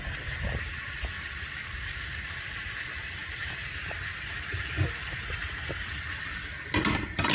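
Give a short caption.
Pork ribs sizzling in a pan on a gas hob, a steady hiss.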